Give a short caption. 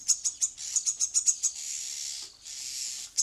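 Common starling calling loudly and without pause: fast rattling trains of clicks alternating with harsh, hissing screeches, over and over with brief gaps. These are the female's cries urging her mate to keep bringing food.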